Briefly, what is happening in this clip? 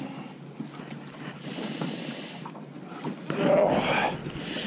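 A crappie being brought in and lifted into a small fishing boat.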